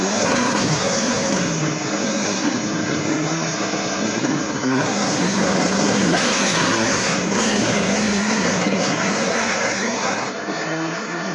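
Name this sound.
drag car engine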